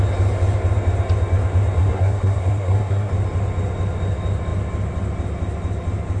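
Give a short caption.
HGMU30-R diesel-electric locomotive arriving and passing close by at slow speed.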